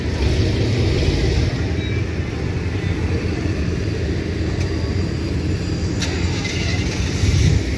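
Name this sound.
car engine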